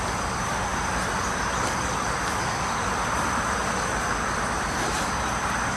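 Steady outdoor chorus of insects droning in woodland, with thin continuous high-pitched tones, unchanging throughout. A single short click sounds about a third of half a second in.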